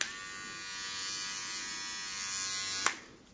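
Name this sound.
hair clipper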